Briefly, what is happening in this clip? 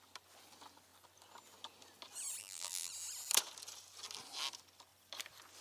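Pruners cutting lower branches off an apple tree: scattered sharp snips.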